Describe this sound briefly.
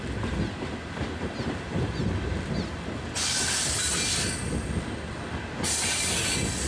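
Loaded coal hopper cars rolling past, with a steady rumble and clatter of wheels on the rails.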